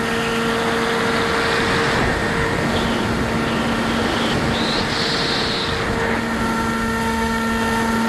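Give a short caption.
Electric motor and pusher propeller of a Bixler foam RC plane heard from a camera on the plane in flight: a steady high whine over wind rushing past.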